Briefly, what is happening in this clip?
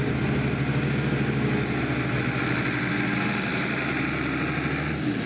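International Harvester 1086 tractor's turbocharged six-cylinder diesel running.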